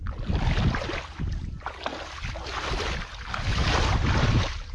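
Bare feet sloshing and splashing through shallow muddy water, in several surges about a second long each as the wader steps and stirs the mud.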